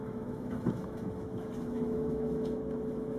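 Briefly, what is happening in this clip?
A steady humming tone.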